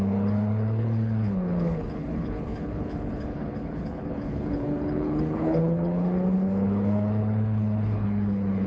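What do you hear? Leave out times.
Ferrari Enzo's V12 engine heard from inside the cabin while driving, its note rising and falling in pitch as the car accelerates and eases off.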